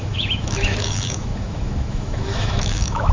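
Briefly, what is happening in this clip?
Spinning reel cranked in short bursts as a small fish, likely a smallmouth bass, is reeled in on a bent rod, with small birds chirping.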